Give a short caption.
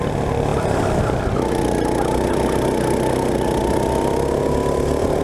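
Racing go-kart engine running hard, heard onboard.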